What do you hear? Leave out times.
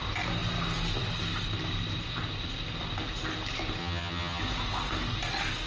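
Metal ladle stirring a thick pumpkin-and-milk drink as it simmers in a stainless steel pot.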